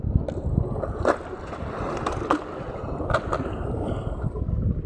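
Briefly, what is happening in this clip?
Phone-camera handling noise while climbing over granite boulders with a spinning rod and reel.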